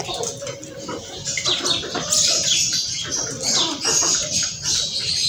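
Backyard flock of chickens feeding, with scattered short high chirps and soft calls throughout.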